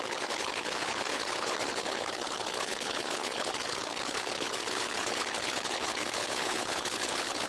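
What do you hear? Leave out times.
Supercharged nitromethane drag racing engines, a Funny Car and a Top Fuel dragster.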